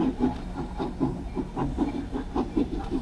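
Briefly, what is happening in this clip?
Steam locomotive No. 332 working in the distance.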